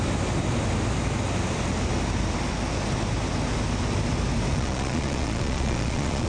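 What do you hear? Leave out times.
Piper PA-28's engine and propeller running steadily with wind rush, heard inside the cockpit as a loud even noise.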